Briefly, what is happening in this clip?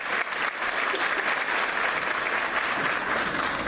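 Large audience applauding.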